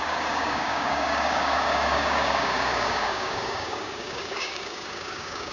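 Mercedes GLB 220d with its 2.0-litre diesel driving slowly past: engine and tyre noise swell to a peak about two seconds in, then fade as it moves away.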